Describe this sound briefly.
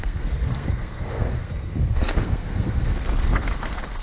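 Wind rushing over the microphone as a mountain bike descends a dirt trail at speed, with the tyres rolling over dirt and stones and the bike knocking and rattling over bumps.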